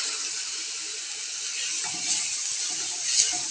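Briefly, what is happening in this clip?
Onion and tomato base in a hot nonstick frying pan sizzling.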